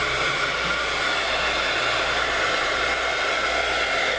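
Handheld craft heat gun blowing steadily, a hiss with a whine of fan tones, drying freshly sponged acrylic paint. It switches off near the end.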